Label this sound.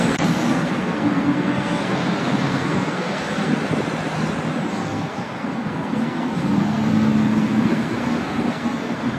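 traffic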